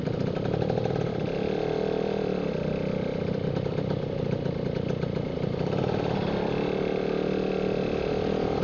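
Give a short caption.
Motorcycle engine running while riding, its pitch rising and falling with the throttle.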